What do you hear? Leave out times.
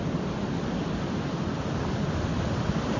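Ocean surf breaking and foaming water washing through narrow channels in rocky tide-pool ledges: a steady rushing wash.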